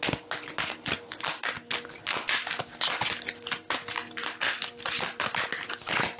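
Tarot deck shuffled by hand: a quick, uneven run of card flicks and slaps, several a second.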